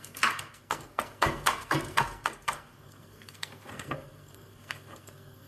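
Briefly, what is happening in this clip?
Raw meatballs being tipped one by one from a plastic tray into a frying pan of thick cream-cheese sauce.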